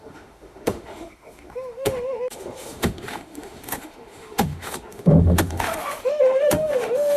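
Repeated sharp chopping strikes, about one a second, the heaviest about five seconds in with a dull thud. A drawn-out wavering pitched sound joins briefly in the first half and again near the end, sliding down in pitch as it ends.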